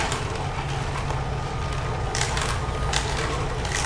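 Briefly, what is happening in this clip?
Omega VRT330 vertical low-speed (80 RPM) auger juicer running with a steady low motor hum while it crushes cucumber fed down its chute.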